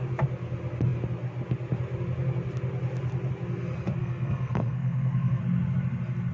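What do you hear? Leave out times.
Steady low mechanical hum with a few short, sharp clicks.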